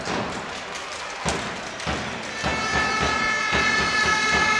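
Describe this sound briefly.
Basketball game sound in an arena: a ball bouncing and a few sharp knocks on the court, with crowd noise.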